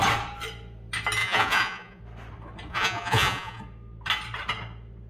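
Stainless-steel plates, bowls and pots clinking and clattering against each other and the dishwasher's wire rack as they are loaded into the lower rack. There are several separate bursts of clatter with short pauses between them, the loudest about three seconds in.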